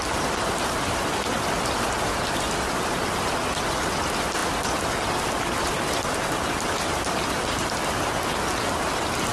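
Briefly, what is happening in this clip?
Steady rain falling on leafy plants: an even hiss dotted with many separate small drop ticks.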